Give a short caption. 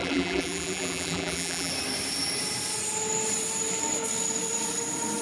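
Zürich S-Bahn double-deck push-pull train with an SBB Re 450 electric locomotive passing close along a curved platform track.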